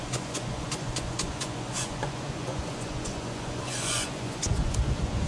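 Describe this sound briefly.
Kitchen knife slicing long onion into fine shreds on a cutting board.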